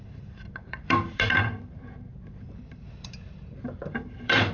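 Maple boards being handled on a wooden workbench: a few sharp wooden knocks and clacks as they are picked up and set down, a cluster about one and a half seconds in and the loudest about four and a half seconds in.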